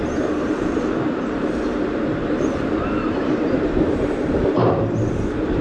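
Machinery of a booster thrill ride running with a steady rumble and hum while the gondola rests at the platform. A single sharp clunk comes near the end.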